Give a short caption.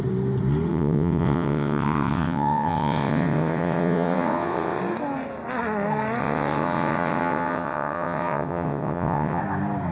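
Drift car engines revving hard, the pitch swinging up and down over and over as the throttle is worked through slides, with tyres squealing and skidding.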